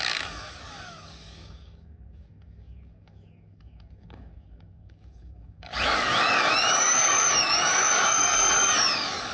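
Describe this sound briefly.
Corded Makita electric drill with a 10 mm chuck running with no load.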